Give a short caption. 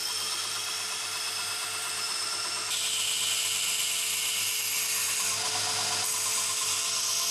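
Belt grinder running, its abrasive belt grinding the steel of an axe head.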